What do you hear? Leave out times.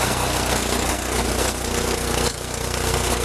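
Cub Cadet RT 65H rear-tine tiller working soil: its Honda 6.5 hp single-cylinder engine runs steadily under load while the counter-rotating tines churn the dirt.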